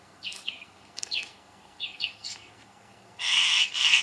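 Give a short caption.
Glossy starlings mobbing a rock monitor lizard with alarm calls. First come short, sharp calls in quick succession.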